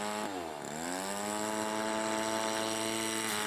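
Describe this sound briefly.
Krisbow 42.7cc brush-cutter two-stroke petrol engine on an RC plane running at high throttle, blipped down and back up a few times.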